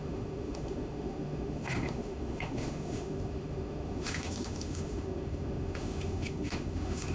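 Light handling of a stiff Kent-paper robot hand: faint paper rustles and four short clicks as the folded paper fingers are flexed open and shut, the loudest click about one and a half seconds in, over quiet room tone.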